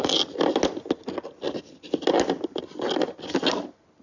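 Fingers rubbing and scraping right at the microphone in a series of loud bursts, with a few sharp clicks of dominoes being picked up and handled.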